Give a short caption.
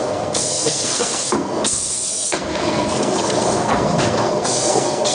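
Cigarette pack wrapping machine running.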